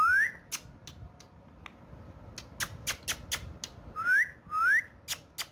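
Indian ringneck parrot giving short rising whistles: one right at the start, then two close together about four seconds in. Sharp scattered clicks come in between.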